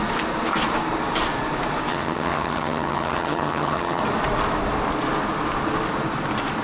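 City bus running, a steady rumble of engine and road noise with a few light clicks and rattles.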